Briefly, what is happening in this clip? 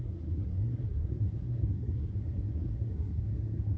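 Jet airliner's engines spooling up to take-off thrust, heard from inside the cabin.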